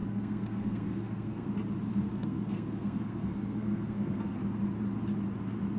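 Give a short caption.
Airliner cabin noise while the plane rolls slowly on the ground: a steady engine hum and rumble, with a few faint clicks.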